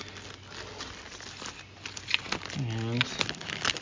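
Plastic parts bags and packaging crinkling and rustling as they are handled, an irregular run of small crackles.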